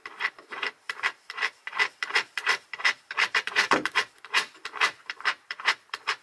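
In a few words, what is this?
rasping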